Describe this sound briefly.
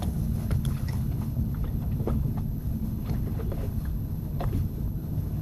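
Steady low rumble of a small fishing boat sitting on open water, with wind and small waves against the hull and a faint low hum. Light clicks and taps are scattered through it.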